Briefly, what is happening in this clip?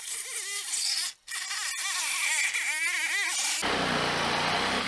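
Corded reciprocating saw cutting through the plastic body and drive-unit mounts of a kids' ride-on car to hack out the factory rear drive unit. It runs in three bursts with two brief stops.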